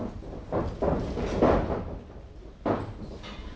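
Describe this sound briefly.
Wrestlers' bodies and feet hitting the wrestling ring's canvas, a series of thuds in quick succession.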